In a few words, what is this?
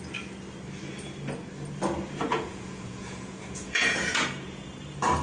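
ladle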